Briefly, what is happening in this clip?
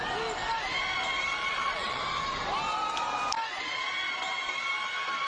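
Live basketball play on a hardwood court: sneakers squeaking in short chirps, the ball bouncing, and shouts and chatter from players and the crowd.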